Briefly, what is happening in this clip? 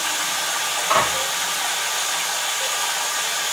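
Bath tap running into the tub, filling the bath with a steady rushing hiss.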